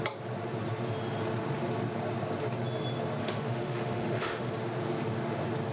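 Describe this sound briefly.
Biryani cooking in a large pot: a metal ladle stirs and scrapes the food with occasional sharp clinks, and the food sizzles over a steady low hum.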